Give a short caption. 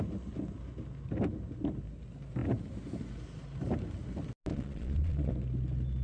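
Car interior in heavy rain: rain and road rumble with irregular small knocks while the car waits in traffic.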